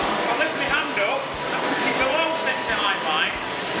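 Crowd chatter over a wood lathe running, with a gouge cutting a spinning wooden disc blank.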